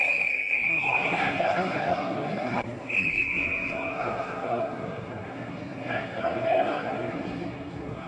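Referee's whistle blown twice: a long blast of about a second and a half, then a shorter one about two and a half seconds in, over shouting voices, with a sharp knock just before the second blast.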